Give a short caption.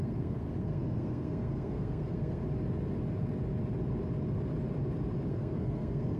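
Steady cabin noise of an Airbus A220-100 climbing after takeoff, heard from inside the cabin: the roar of its Pratt & Whitney PW1500G geared turbofan engines and rushing air, with a thin steady hum above it.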